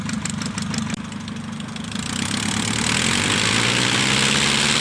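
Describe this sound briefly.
Pietenpol Air Camper's freshly rebuilt engine and propeller running on the ground as the plane taxis.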